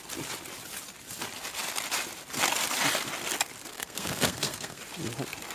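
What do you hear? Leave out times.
Crinkling of a thin plastic bag and rustling of dry leaf litter, in irregular bursts, as wild mushrooms are picked and bagged.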